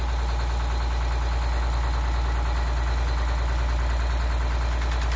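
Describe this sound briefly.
Detroit Diesel 6-71 two-stroke inline-six diesel idling steadily while its number 1 injector is held out of firing. The engine speed does not drop, the sign that this injector is bad and not firing.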